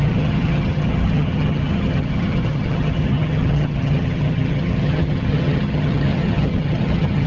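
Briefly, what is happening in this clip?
Scania coach's diesel engine and drivetrain heard from a seat near the rear of the passenger cabin: a steady low drone with road noise while cruising.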